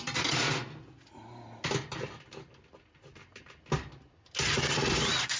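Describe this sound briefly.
Handling noise and clatter: several loud bursts of rubbing and knocking as the phone brushes against clothing and a cordless drill is handled against the oven's element screws.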